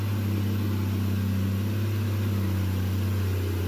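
Renault truck's diesel engine pulling hard under load up a muddy slope: a loud, steady, deep drone.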